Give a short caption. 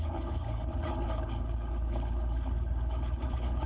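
A vehicle's engine running steadily under a heavy low rumble from driving on a rough dirt road.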